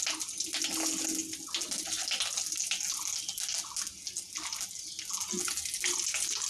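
Dried red chillies, bay leaves and cumin seeds sizzling in hot oil and ghee in a metal kadai: a steady crackling hiss with many sharp pops and spits as the spices temper.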